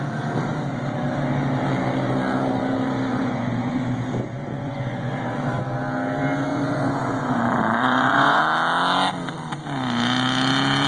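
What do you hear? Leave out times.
Race car engines at high revs passing one after another on a wet track, the pitch dropping as each car goes by and climbing again with gear changes.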